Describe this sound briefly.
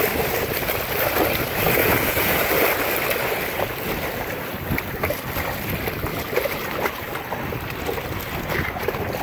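Water splashing and churning as sharks strike and thrash at a bonito bait held at the side of a boat.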